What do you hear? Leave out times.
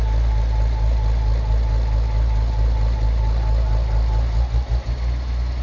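Diesel engines of truck-mounted mobile cranes running at a steady low rumble while they hold a heavy load in a two-crane lift.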